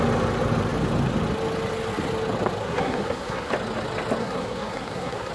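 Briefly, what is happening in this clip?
Caterpillar E120B tracked excavator's diesel engine working under hydraulic load as it digs and loads soil.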